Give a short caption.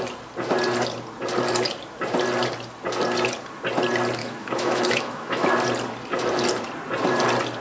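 Electrolux Silent Control 12 kg top-loading washing machine agitating a full load of bedding and towels at high water level.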